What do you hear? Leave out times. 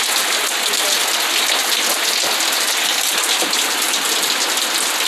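Heavy rain falling steadily: an even hiss with many small drop ticks and splashes close by.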